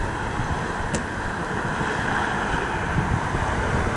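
Wind buffeting the microphone: a steady rushing noise with a fluttering low rumble. A single faint click about a second in.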